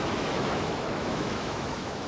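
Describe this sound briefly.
Whitewater river rapids rushing, a steady loud wash of churning water.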